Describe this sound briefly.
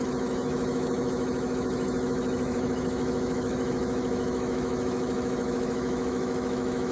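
Two-head CNC leather sewing machine running at a steady speed, a hum with a few steady pitches.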